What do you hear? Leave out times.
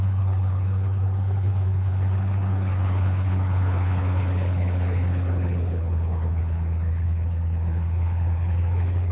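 Unimog 1250L's six-cylinder Mercedes diesel engine running steadily under load as the truck crawls up a steep rock climb, heard from inside the cab as a loud, even low drone.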